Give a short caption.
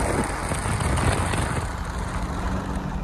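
Exhaust of a tuned Infiniti Q50 V6 running loud.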